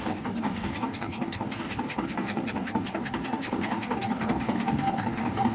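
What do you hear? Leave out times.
Electric chip-slicing machine running, its 180-watt motor spinning the blade disc as produce is pushed down the feed tube and cut into crinkle slices. Steady, rapid mechanical chatter.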